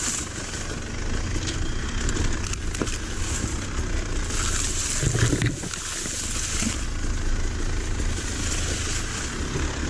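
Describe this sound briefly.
Dirt bike engine running as the bike pushes through dense brush.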